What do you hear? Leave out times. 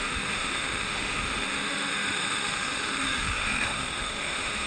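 Ski-Doo snowmobile engine running steadily at cruising speed as the sled travels across snow-covered lake ice.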